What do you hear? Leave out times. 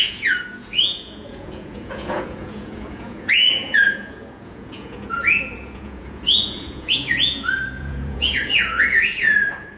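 Silbo Gomero, the whistled language of La Gomera: a whistler sends out rapid strings of piercing whistled glides, sharply rising and falling, in short phrases with brief pauses between them.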